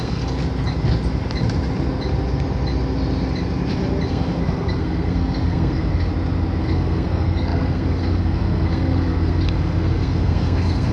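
Coach's engine running steadily at low speed, heard from inside the passenger cabin as a low drone that grows a little stronger about four seconds in. A short, faint high beep repeats about twice a second throughout.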